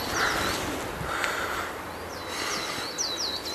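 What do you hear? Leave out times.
Wild birds chirping and calling.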